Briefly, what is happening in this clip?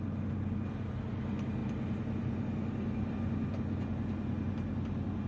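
Lyd2 narrow-gauge diesel locomotive engine running steadily as it hauls passenger cars past, with a faint whine above the engine note and scattered light clicks.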